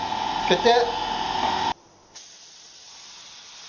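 Gravity-feed automotive spray gun with a 1.5 mm nozzle spraying thinned paint: a steady hiss of air and paint that starts about two and a half seconds in. Before it comes a brief voice sound over a steady hum, then a short break.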